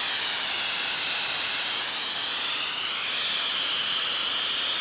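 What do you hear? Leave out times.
Wet abrasive blasting: a hydro-blasting nozzle driving a mist of water, abrasive and compressed air onto painted steel slats, a loud steady hiss that wavers up and down in pitch. The jet is stripping the paint coating off the steel.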